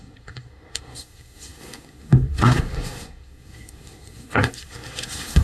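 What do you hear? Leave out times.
Scattered handling sounds from bench work on a cordless-tool battery pack: small clicks, taps and rustles.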